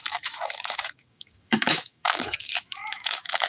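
Clear plastic wrapper on a pack of trading cards crinkling and tearing as it is cut with scissors and pulled open. It comes in two stretches of crackling with a short pause about a second in.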